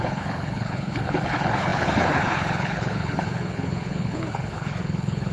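Water splashing and sloshing as people wade and swim in a shallow river, strongest in the middle, over a steady low drone with a rapid flutter.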